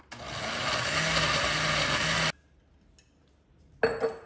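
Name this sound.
blender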